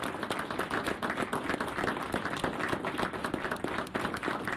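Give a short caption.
Audience applauding: dense clapping that breaks out suddenly and keeps up steadily, with one person clapping close by.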